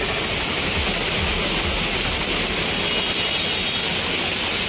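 Heavy rain pouring down on a road in a steady hiss, with traffic moving through the wet street.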